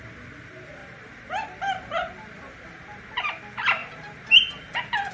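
Indian ringneck parakeet giving a series of short, pitched calls in small clusters. The loudest is a brief high note about three quarters of the way through.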